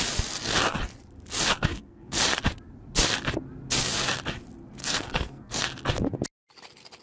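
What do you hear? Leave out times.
Slime being pressed and squished, with no speech.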